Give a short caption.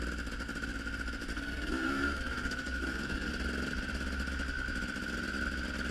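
KTM enduro motorcycle engine running on a rough dirt trail, its revs rising and falling again and again as the throttle is worked.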